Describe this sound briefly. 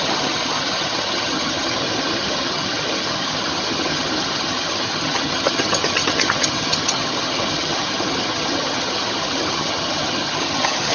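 Steady hiss of a pop-up lawn sprinkler's water jet spraying.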